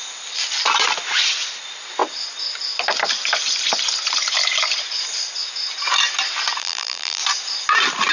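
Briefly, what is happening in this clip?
Insects chirring steadily at a high pitch.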